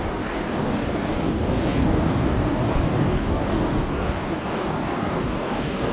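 Steady rush of wind and sea surf, with wind rumbling on the microphone.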